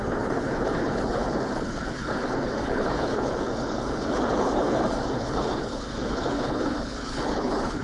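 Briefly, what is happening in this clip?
Motorcycle engine running steadily while riding, under a heavy rush of wind on the microphone.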